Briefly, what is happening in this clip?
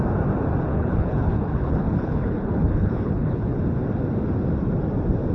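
Steady roar of ocean surf breaking on a sandy beach, mixed with wind on the microphone.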